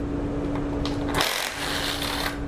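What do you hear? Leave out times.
Cordless impact driver with a 6 mm hex bit backing out bolts, the motor running steadily with about four short bursts of hammering as bolts break loose.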